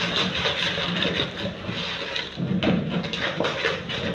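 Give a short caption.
Wooden spoon beating butter and sugar by hand in a plastic mixing bowl: a steady run of quick scraping strokes, creaming the mixture.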